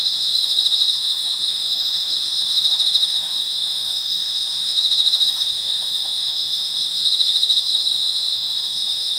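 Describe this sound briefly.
Chorus of night-singing insects, many trilling steadily at high pitch in several overlapping bands, one of them with regular short breaks.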